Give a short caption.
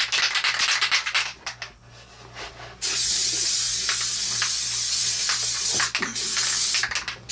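Aerosol spray adhesive hissing out of the can in several bursts.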